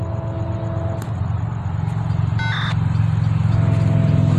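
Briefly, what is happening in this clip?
Diesel freight locomotives approaching, their engines rumbling steadily and growing louder. The locomotive horn sounds in separate blasts.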